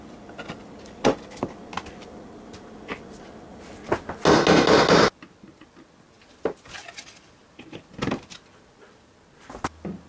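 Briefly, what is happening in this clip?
3D-printed plastic parts handled and fitted together on a table.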